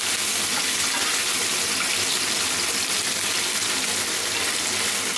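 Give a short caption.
Sliced onion and green capsicum sizzling in hot oil in a nonstick frying pan as they are stirred with a spatula: a steady frying hiss.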